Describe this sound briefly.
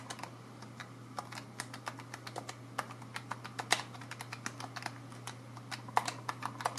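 Fast, irregular clicking of the PinePhone Keyboard's small keys as text is typed.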